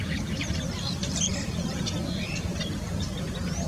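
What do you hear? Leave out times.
Waterbirds calling at a lake.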